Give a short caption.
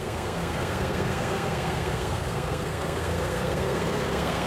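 1950 Studebaker bullet-nose car's engine idling steadily.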